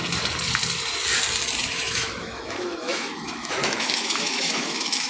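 Stick-welding arc burning on a galvanized steel pipe: a steady crackling, sizzling hiss.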